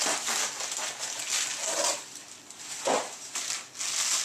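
Plastic packaging crinkling and rustling as parts are handled, with scattered small clicks and one sharp click about three seconds in.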